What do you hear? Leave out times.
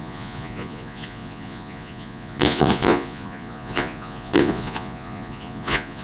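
Cat pawing and batting at a cardboard shoebox.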